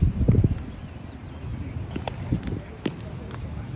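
Baseball infield practice: a few sharp knocks of baseballs being hit and fielded, over a low rumble that is loudest about half a second in, with faint voices.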